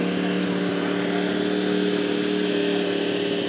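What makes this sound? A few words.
motorcycle engine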